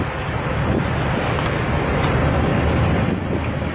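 Wind buffeting the camera microphone outdoors: a steady, uneven noise weighted to the low end.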